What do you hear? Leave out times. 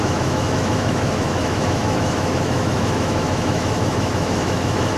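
Mobile crane truck's engine running steadily while the crane holds a tower section on its hook.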